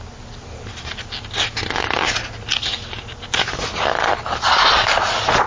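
Paper rustling and crackling as a large picture book is handled and its pages turned close to the microphone, starting about half a second in and loudest a little past the middle.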